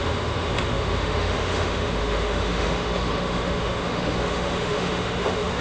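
A steady mechanical hum with background hiss, unchanging throughout, with a faint tick about half a second in.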